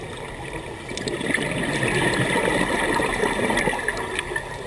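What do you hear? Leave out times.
Scuba diver breathing through a regulator underwater: a short hiss on each inhale.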